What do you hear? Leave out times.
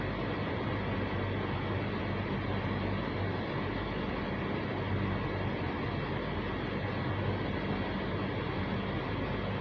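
Motorcycle engine running steadily under way, with road noise.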